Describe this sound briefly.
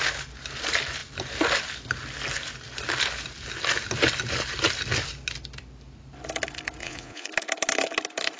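Hands squishing and kneading a crumbly, grainy slime ('tofu dregs' type) in a glass bowl, giving dense, irregular sticky crackles and pops.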